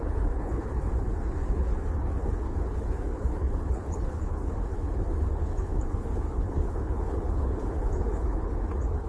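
Boeing 747-400 freighter's four jet engines at takeoff thrust as it climbs away after lift-off: a steady, deep rumble.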